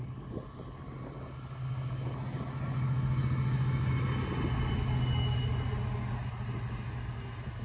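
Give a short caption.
Freight train passing at speed.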